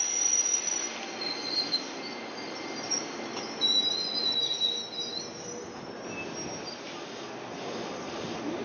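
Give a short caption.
JR 205 series 5000-subseries electric train running into a station and slowing. Its traction motors whine in several tones that fall steadily in pitch as it brakes, over rail noise and a steady high wheel squeal.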